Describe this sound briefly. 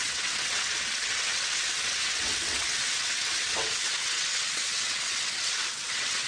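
Yakisoba noodles, pork and vegetables frying with a steady sizzle in a non-stick frying pan as they are stir-fried with chopsticks.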